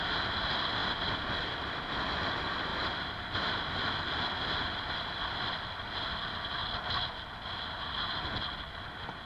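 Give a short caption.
Bicycle coasting fast downhill on an asphalt lane: steady tyre and drivetrain whir with wind rushing over the camera microphone.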